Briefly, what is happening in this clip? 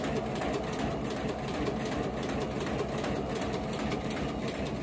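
LSD 700B automatic high-speed paper bag making machine running in production, a fast, even mechanical clatter over a steady motor hum.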